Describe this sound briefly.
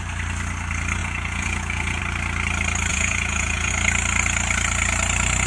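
Swaraj 744 FE tractor's three-cylinder diesel engine running steadily under load as it pulls a harrow through ploughed soil.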